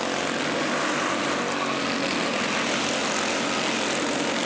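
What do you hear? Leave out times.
A pack of quarter midget race cars with 160 cc single-cylinder engines running together at racing speed, making a steady, dense buzz that stays loud throughout.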